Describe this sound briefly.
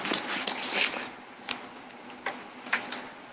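A cat scuffling at a crumpled fabric bag on carpet: irregular bursts of fabric rustling.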